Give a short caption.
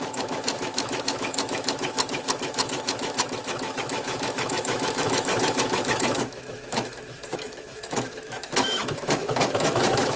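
Brother NV2600 computerized embroidery machine stitching, a fast steady run of needle strokes.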